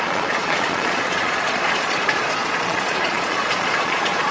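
Steady background hiss with faint distant voices.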